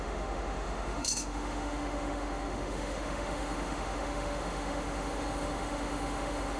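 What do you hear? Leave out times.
Hud-Son Badger firewood processor's engine running.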